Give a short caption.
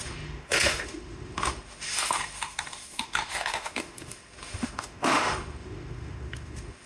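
Unboxing handling sounds: cardboard packaging rustling and tapping as a coiled USB-C cable is lifted out of its compartment.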